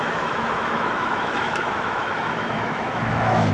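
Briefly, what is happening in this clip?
2011 Toyota Sienna AWD minivan accelerating on the road, heard inside the cabin: engine and road noise with a steady whine under it. The whine grows worse the more the van accelerates. A mechanic's stethoscope check traced it to the front of the rear differential, which the owner takes for a defective viscous coupler.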